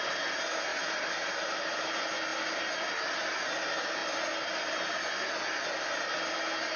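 Heat gun running steadily, blowing hot air over wet acrylic paint on a canvas: an even rush of air with a faint low hum.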